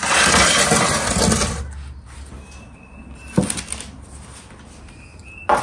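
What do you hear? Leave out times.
Iron fire shovel scraping and clattering over the brick hearth of a wood-fired oven, raking the burning coals and embers aside in a long series of short strokes with brief pauses between them.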